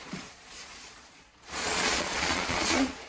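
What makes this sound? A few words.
shower curtain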